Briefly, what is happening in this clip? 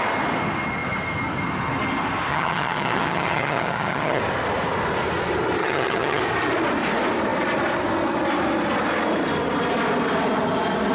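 Jet airliner engines at takeoff power: a steady rush of engine noise with faint whining tones.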